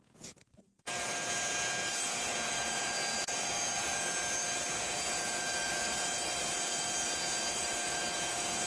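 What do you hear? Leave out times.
Table saw running a 1/8-inch dado-set blade, cutting spline slots through the mitered corners of a wooden tray held in a spline jig: a steady, loud whine.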